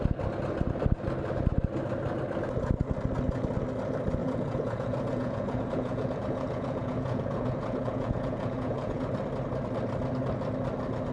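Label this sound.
outboard motor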